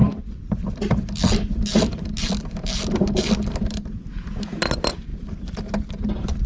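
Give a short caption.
Spark plug socket and wrench turning a spark plug out of a Honda EU20i generator's cylinder head: a string of irregular metallic clicks and short rattles, with a few sharper clicks.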